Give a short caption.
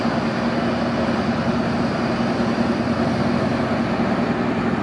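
A crab boat's diesel machinery running steadily at close range: a steady hum over a wash of noise.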